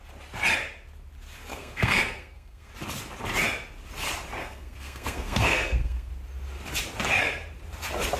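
A cotton karate gi snapping and swishing with each block and punch of Heian Shodan performed at full speed: a sharp, unpitched burst about once a second.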